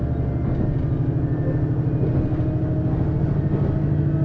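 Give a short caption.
JR East KiHa 110 diesel railcar's DMF14HZA engine pulling the train, heard from a seat inside the car.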